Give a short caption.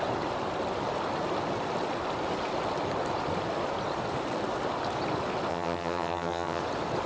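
Steady rushing of a fast-flowing river over stones.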